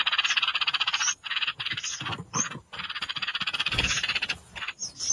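Nestling songbirds begging in the nest: two long, raspy, rapidly pulsing calls of about a second and a half each, with shorter calls between them and near the end. A dull low bump comes about three and a half seconds in.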